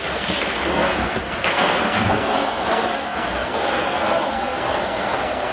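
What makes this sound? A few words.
sack dragging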